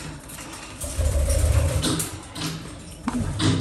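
A stiff pet brush raking through a shedding raccoon's thick coat in a run of short strokes, with a low rumble lasting under a second about a second in.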